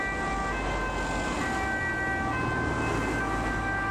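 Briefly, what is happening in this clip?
Police car siren sounding over city traffic, stepping back and forth between two pitches, with a steady high tone held underneath.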